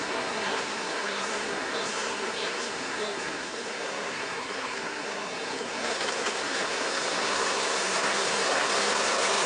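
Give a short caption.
Iseki ER470 combine harvester running while it cuts rice, a steady diesel-and-machinery drone.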